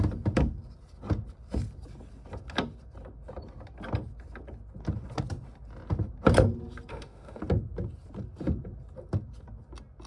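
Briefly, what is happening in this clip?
Irregular clicks and knocks of a Vaillant combi boiler's circulating pump being worked loose by hand and pulled forward from its housing.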